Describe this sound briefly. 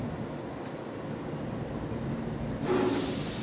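Tobu 8000-series electric commuter train standing at a platform with its equipment humming steadily.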